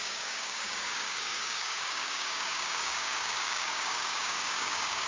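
Seasoned turkey necks sizzling steadily in a hot aluminium pot, just dropped in to brown and sweat in the oil.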